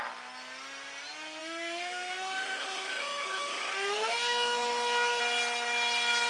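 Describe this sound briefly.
Brushless outrunner motor (3536, 1500 kV) spinning an 8x5 propeller on a thrust rig.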